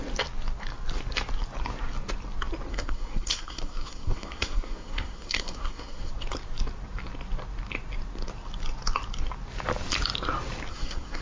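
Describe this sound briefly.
Close-miked mouth sounds of a person biting and chewing a small, soft lotus-seed-paste mooncake with salted egg yolk, with many irregular short sharp clicks.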